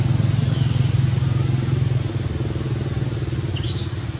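A motor engine running steadily at idle, with a fast, even throb. A brief high-pitched chirp comes near the end.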